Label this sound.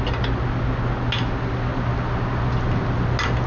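bearing cap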